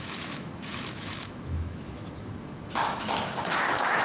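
Audience applause breaking out about three seconds in and swelling, after three short, sharp bursts of noise in the first second and a half.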